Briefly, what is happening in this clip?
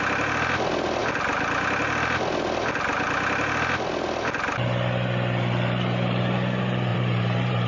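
A tractor-type engine runs steadily.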